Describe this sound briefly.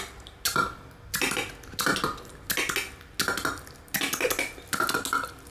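Beatboxer's TK roll.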